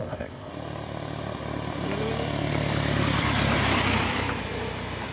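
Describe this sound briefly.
Light single-engine propeller airplane coming in low over the runway to land.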